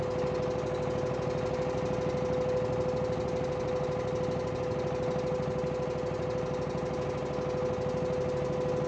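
Inboard engine of a small wooden fishing boat running steadily under way: a rapid, even knocking with a steady high hum over it.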